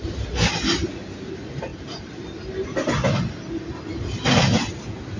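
Double-stack intermodal freight cars rolling past: a steady rumble of steel wheels on rail, broken four times by louder bursts of clatter as wheelsets pass.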